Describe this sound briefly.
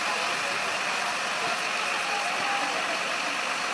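Fire trucks idling steadily, with faint voices.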